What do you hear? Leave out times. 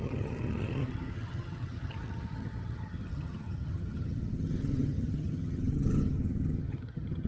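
Motorcycle engine of a motorcycle-sidecar tricycle running close by, a steady low drone throughout.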